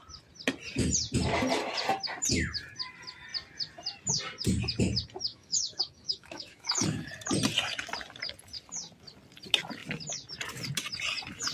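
Small birds chirping rapidly and repeatedly in short, falling notes, with a few lower clucking calls from chickens.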